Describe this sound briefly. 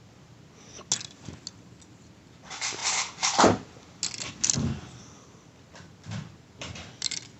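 Plastic Lego minifigures and pieces being picked up and handled: scattered light clicks and rattles among short rustling handling noises.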